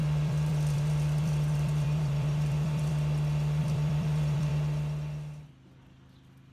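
Engine-driven equipment on a trenchless sewer-pipe replacement job running loud and steady at an even pitch, stopping suddenly about five and a half seconds in and leaving only a faint background.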